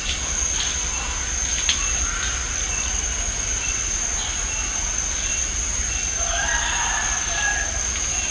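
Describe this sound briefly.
Insects buzzing in one steady high-pitched tone, with scattered short bird chirps.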